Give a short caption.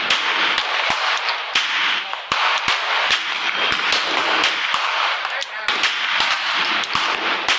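Glock 17 9mm pistol firing subsonic Hush ammunition, a long string of sharp shots at irregular intervals. Fainter gunfire from other lanes of the range is mixed in.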